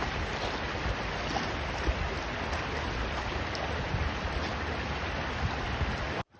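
Shallow river flowing over stones: a steady rushing of water. It cuts off suddenly near the end.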